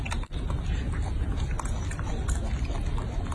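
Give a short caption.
Small wet clicks and smacks of a young macaque chewing fruit, over a steady low rumble.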